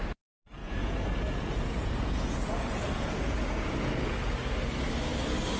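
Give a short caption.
Street traffic noise: a steady low rumble of cars, with faint voices.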